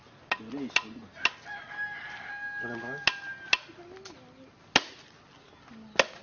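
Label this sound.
machete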